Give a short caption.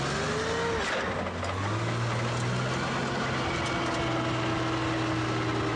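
A Tiger I tank on the move: its Maybach V12 petrol engine runs steadily under squeaking, gliding squeals from the steel tracks and running gear.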